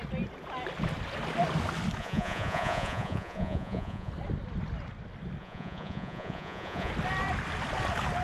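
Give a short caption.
Wind buffeting the microphone over choppy sea water rushing and splashing against a sea kayak as it is paddled.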